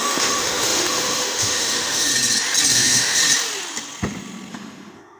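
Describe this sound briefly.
Angle grinder grinding the steel tube of a scooter frame, a steady whine over harsh hiss.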